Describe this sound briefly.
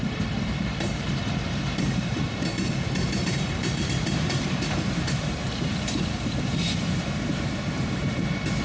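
A freight train of covered hopper cars rolling past, with a steady low rumble.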